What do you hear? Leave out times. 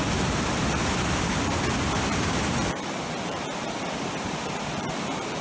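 Swollen river in flood, fast brown white water rushing and churning in a loud, steady wash of noise. The sound shifts abruptly a few times as shots change.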